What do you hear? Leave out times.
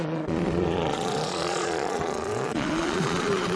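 Nissan Skyline R34's engine revved hard, its pitch swinging up and down repeatedly.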